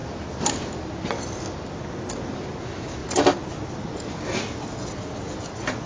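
Scattered light clicks and clinks of metal tools being handled on a stone bench top as a sharpening jig holding a chisel is set down, the loudest clink about three seconds in.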